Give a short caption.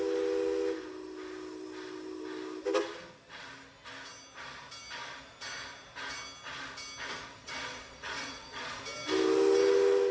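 Steam locomotive's chime whistle sounding a chord of several notes.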